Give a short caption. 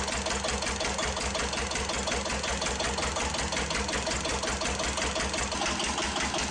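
1941 Witte single-cylinder diesel engine of a generator plant running steadily, with a rapid, even train of exhaust beats. Each firing stroke gives a sharp report from its open vertical exhaust stack.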